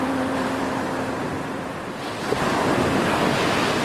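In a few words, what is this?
sea waves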